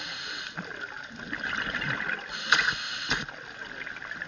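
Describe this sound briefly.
Scuba regulator breathing underwater.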